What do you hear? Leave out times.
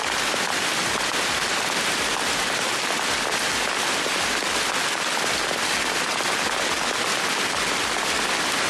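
Steady rain falling: an even hiss dotted with many single drops striking.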